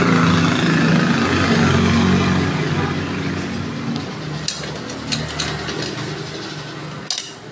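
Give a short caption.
Scattered metallic clinks and taps from hands and tools working on a motorcycle's rear drum brake and wheel.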